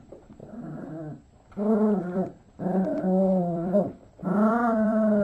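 Yorkshire terrier making four drawn-out play growls, each about a second long with a slightly bending pitch, followed by a sharp click near the end.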